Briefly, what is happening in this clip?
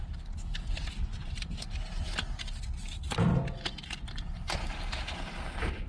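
Clicks, knocks and clatter of hands working around a propane camp stove and its metal grates.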